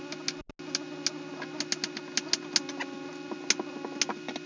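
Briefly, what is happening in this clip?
Kitchen cooking sounds: a steady low hum under frequent, irregular sharp clicks and taps from knife work on a wooden cutting board and skillets on the stove, cut off briefly several times.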